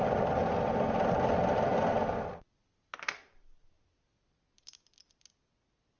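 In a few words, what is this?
power tool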